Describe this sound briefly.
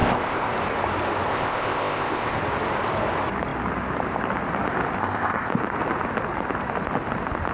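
Heavy rain falling on a tarmac road and pavement: a steady hiss full of small drop impacts.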